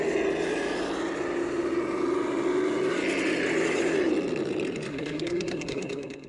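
An RC monster truck's ESS-One sound module playing a simulated V8 engine note as the truck crawls, the pitch rising briefly a little past the middle, then fading out near the end.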